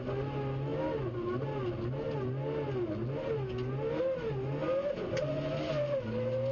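Rally car engine heard from inside the cockpit, its revs rising and falling over and over as the driver accelerates, lifts and shifts along the stage.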